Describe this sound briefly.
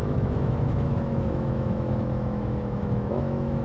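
Can-Am Spyder RS-S SE5's Rotax V-twin through a Hindle exhaust under hard riding: the note rises as it pulls through the gears.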